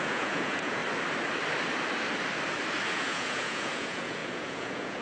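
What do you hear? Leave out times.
Sea surf breaking and washing onto a sandy beach, a steady rushing that swells and eases gently.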